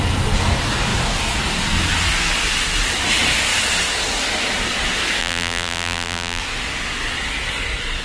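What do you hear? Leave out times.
Traffic on a wet multi-lane road.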